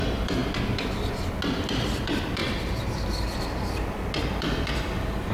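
Chalk ticking and tapping on a chalkboard as words are written: a run of faint, irregular clicks, with a short lull about halfway through.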